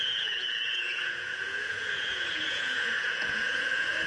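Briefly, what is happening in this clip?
Electric go-kart motor whining at 50 mph, its pitch rising and falling again and again as the kart speeds up and slows, over a steady rush of tyre and wind noise.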